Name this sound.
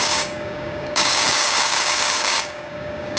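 welding arc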